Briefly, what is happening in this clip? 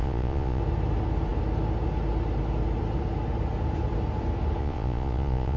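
Mercedes-Benz Citaro C2 LE city bus under way, its engine, drivetrain and road noise heard from inside the passenger cabin as a steady low rumble with a constant hum.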